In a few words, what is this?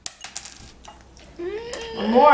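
coin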